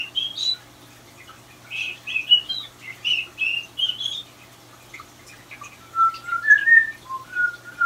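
Short, high whistled notes in little rising runs, then after a pause a lower, sliding whistled phrase in the last few seconds: a man whistling to a pet cockatiel to coax it into whistling back.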